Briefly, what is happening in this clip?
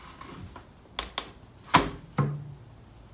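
Roof trim on a Cutlass being pried off with a flathead screwdriver: a string of sharp snaps and knocks, about ten at irregular intervals, as the brittle trim clips give way.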